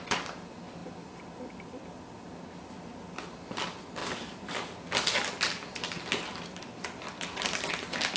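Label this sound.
plastic bag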